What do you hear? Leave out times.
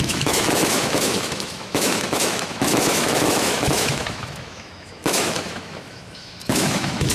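Aerial fireworks display: shells bursting one after another with dense, rapid crackling, nearly continuous.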